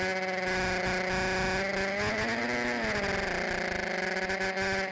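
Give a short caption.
Electric motors and propellers of a small drone, heard loud through its onboard camera's microphone: a steady, buzzy whine with several pitches at once.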